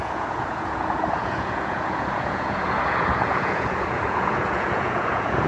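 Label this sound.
wind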